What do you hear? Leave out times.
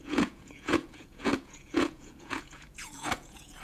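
Close-up chewing of a mouthful of powdery ice.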